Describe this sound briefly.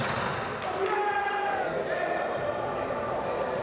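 Indoor football played in a sports hall: the ball being kicked and bouncing on the wooden floor with a few sharp knocks, short high squeaks of shoes, and voices of players and onlookers calling out, all echoing in the large hall.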